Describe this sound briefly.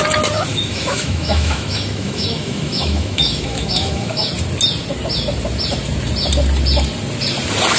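Light metal clinks and taps of clutch plates and parts being fitted into a motorcycle clutch basket, in two clusters.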